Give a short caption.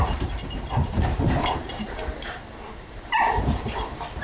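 Two dogs, a mini bullmastiff and a puggle, romping together.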